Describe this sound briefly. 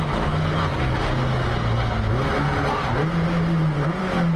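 Racing Ford Cortina's engine heard from inside the cabin, revving up and dropping back again and again as it is driven hard through gear changes and corners.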